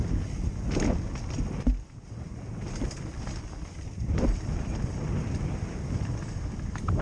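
Wind buffeting a helmet-mounted camera and tyre rumble as a mountain bike descends a dirt singletrack at speed, with several sharp knocks and clatters as the bike hits bumps.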